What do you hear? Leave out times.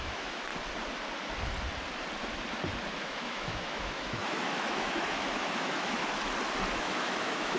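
Shallow, rocky river flowing over stones.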